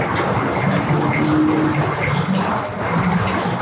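Thin stream of hot water from a gooseneck kettle pouring in a circle onto a coffee bed in a plastic pour-over dripper, a faint steady trickle: the second pour, up to 160 grams.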